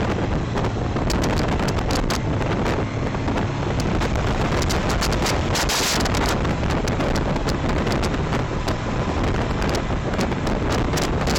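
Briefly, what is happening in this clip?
Loud wind buffeting on the microphone from a motorcycle riding at road speed, over engine and road noise.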